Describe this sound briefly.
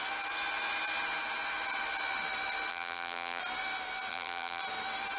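Worx WG322 20V cordless electric chainsaw with a 10-inch bar, running under load as it cuts through a thick log of hard, solid wood: a steady motor-and-chain whine.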